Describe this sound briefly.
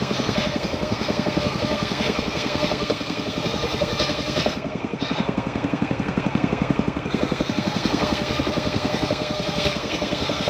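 Large circular saw running steadily while cutting waru (sea hibiscus) wood lengthwise into thin strips, the blade's hiss rising in several stretches as boards are fed through and easing between passes.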